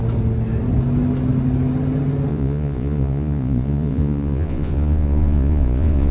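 Scania K230UB single-decker bus's diesel engine heard from inside the cabin as the bus moves slowly: the engine note rises about half a second in, falls back a few seconds later, then settles into a steady low drone.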